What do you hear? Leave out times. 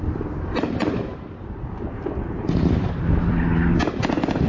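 Poison Fangs 500-gram cake from Top Gun Fireworks firing, its aerial shells bursting in sharp bangs.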